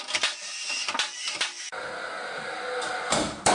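Timber stud frame being fixed with a handheld power nailer. A run of sharp knocks and clicks, then a steady whir, and two loud sharp shots about three seconds in.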